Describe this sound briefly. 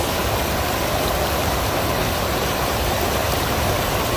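River water pouring steadily over a low concrete weir.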